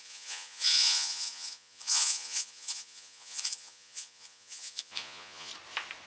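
Rose hips poured from a cloth bag into a bowl: a rattling clatter of small hard fruits in two main rushes, about one and two seconds in, then lighter scattered ticks as the last few drop.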